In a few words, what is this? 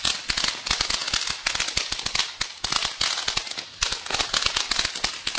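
firework fountain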